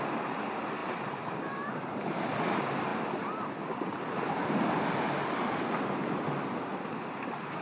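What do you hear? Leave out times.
Small ocean waves breaking and washing up a sandy beach.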